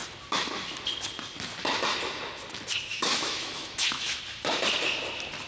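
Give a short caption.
Tennis rally.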